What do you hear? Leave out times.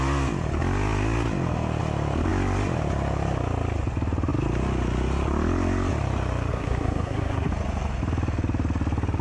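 Racing ATV engine running hard and unevenly, revving up and falling back again and again as the throttle is worked at low speed through a rutted, muddy trail.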